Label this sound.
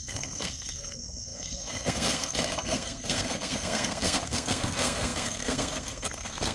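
plastic bag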